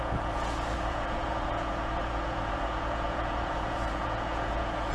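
Steady low machine hum with a constant drone and no distinct events.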